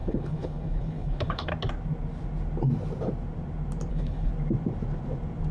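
Computer keyboard keystrokes and a few clicks, faint and irregular, with a small cluster of quick taps about one and a half seconds in.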